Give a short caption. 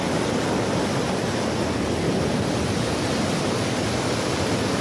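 Rushing water of shallow river rapids tumbling over rocks and a small cascade: a steady, even rush.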